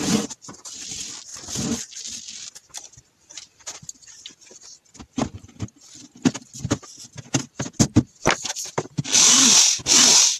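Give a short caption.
Rustling and light knocks as a wooden frame is handled and set onto the foam-glued plywood-and-foam-board hive body.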